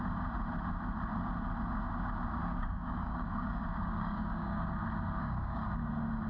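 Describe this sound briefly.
Ducati 848's L-twin engine running steadily as the motorcycle cruises, mixed with road and wind noise.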